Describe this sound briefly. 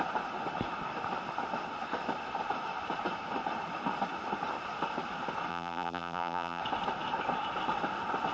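Isle of Man Steam Railway narrow-gauge carriage running along the line, heard from inside the compartment.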